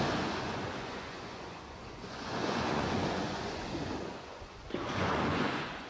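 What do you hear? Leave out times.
Small sea waves washing onto the shore.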